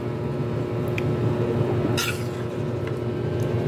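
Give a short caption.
Metal spoon scraping and clinking against a plate while rice is scooped up and eaten. The sharp clinks are scattered and irregular, over a steady hum.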